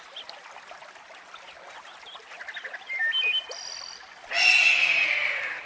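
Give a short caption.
Birds calling.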